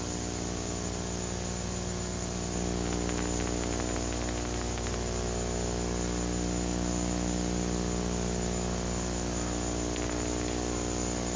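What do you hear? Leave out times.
Steady electrical mains hum with many overtones over a background hiss, the sound of an old broadcast recording with no program audio.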